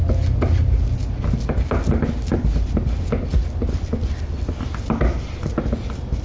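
A utensil clicking and scraping faintly against a small stainless steel bowl in short, irregular strokes while mashing and stirring cream cheese into shredded coconut.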